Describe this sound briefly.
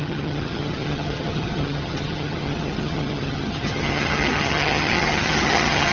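Low steady rumble of a car heard from inside its cabin as it moves into an automatic car wash.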